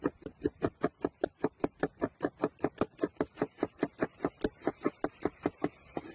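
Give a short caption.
Knife rapidly slicing a red onion on a wooden cutting board.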